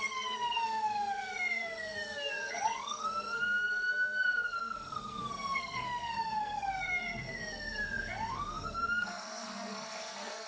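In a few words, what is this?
siren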